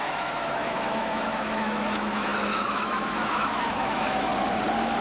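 A pack of Hot Stox racing cars running round the oval, their engines blending into one steady drone with engine notes that shift slowly in pitch.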